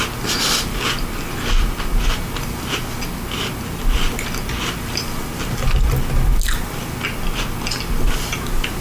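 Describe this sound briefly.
A person chewing a bite of baked Pillsbury Cinnamon Toast Crunch cookie close to the microphone.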